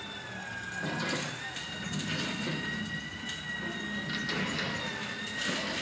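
Kobelco hydraulic excavator working under load, its engine running with a steady high hydraulic whine, as the bucket breaks into a concrete wall and floor slab. Concrete cracks and rubble falls in repeated crunches from about a second in.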